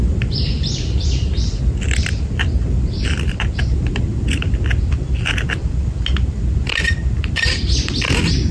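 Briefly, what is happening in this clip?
A knife shaving curls from a stick of split wood to make a feather stick.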